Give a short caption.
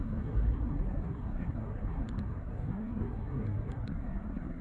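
Steady low rumble of a car's engine and tyres on the road, heard from inside the moving car's cabin.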